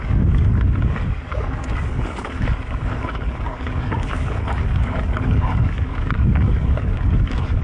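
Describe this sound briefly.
Mountain bike ridden over a dirt trail, its tyres rolling with a stream of small rattles and clicks from the bike, under uneven gusts of wind buffeting the microphone.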